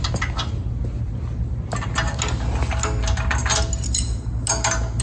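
Light metallic clicks and clinks of wrenches, nuts and bolts being handled as nuts are started on the steering post mounting bolts. Some clinks ring briefly, and they come more often from about two seconds in.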